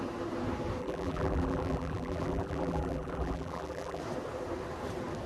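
Rubber-tyred Montreal Metro train running at speed through a tunnel, heard from inside the car: a loud, steady rumble with a few constant motor tones above it.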